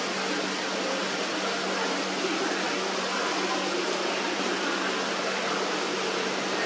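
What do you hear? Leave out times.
Steady rushing background noise with a constant low hum: the room ambience of an aquarium, from its water and air machinery. No frog call is heard.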